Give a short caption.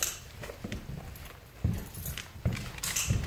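Footsteps of a person and a large dog walking on a hardwood floor, the dog's claws clicking: a run of irregular knocks and taps, a few of them sharper.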